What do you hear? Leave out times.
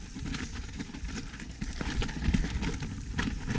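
Pivot Firebird 29 mountain bike on a dirt trail: a few scattered clicks while it barely moves.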